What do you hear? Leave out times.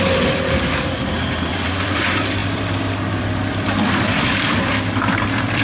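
Tracked forestry mulcher working through brush and hedge: a steady low engine drone under load, with the rotor head crushing and splintering wood.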